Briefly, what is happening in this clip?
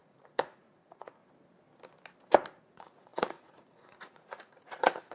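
Plastic packaging being unwrapped by hand: sharp crackles and snaps of bubble wrap and a plastic bag.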